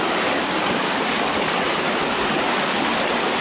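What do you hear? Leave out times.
Shallow mountain river, the Río Chillar, running steadily over stones and small cascades in a narrow rock gorge.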